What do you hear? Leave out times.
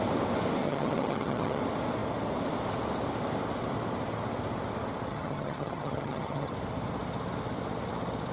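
Steady wash of surf and wind on the microphone, with the low, steady drone of fishing boat engines underneath.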